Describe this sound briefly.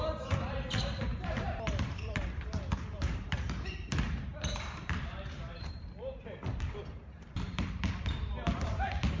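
Basketballs dribbled hard and fast on a hardwood gym floor: a dense, irregular run of bounces from several players at once.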